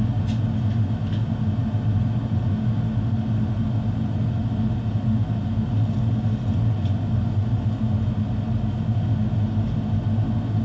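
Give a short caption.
Steady low cabin rumble of an Airbus A350 in flight, its Rolls-Royce Trent XWB engines and the airflow heard from inside the cabin at a window seat by the wing.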